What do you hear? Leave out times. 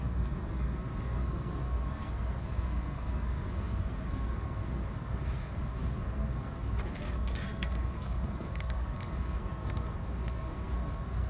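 A steady low rumble with a faint steady tone over it. Now and then come short runs of crisp clicks from a cat crunching dry kibble.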